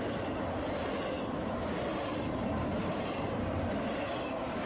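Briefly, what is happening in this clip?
Double-stack container well cars of a freight train rolling past close by: a steady, loud rumble of steel wheels on rail with a regular clickety-clack as the wheels cross rail joints.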